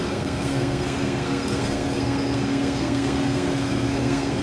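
Gondola lift station machinery running with a steady hum.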